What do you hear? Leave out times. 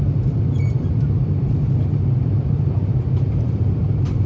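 Cabin noise of an Airbus A350-900 in its climb after takeoff: a loud, steady low rumble from its Rolls-Royce Trent XWB engines and the rushing airflow, with a couple of faint clicks.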